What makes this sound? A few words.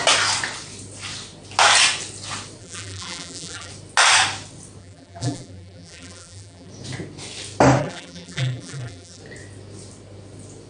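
pastry sheet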